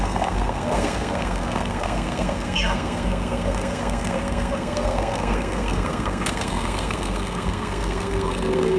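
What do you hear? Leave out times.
Automatic coffee machine pouring coffee in two streams into a ceramic mug: liquid running into the cup over steady noise.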